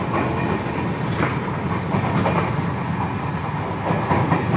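Steady running noise inside a moving Vande Bharat electric train's chair-car coach: an even rumble and rattle of the carriage rolling along the track.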